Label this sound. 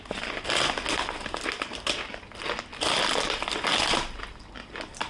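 snack packet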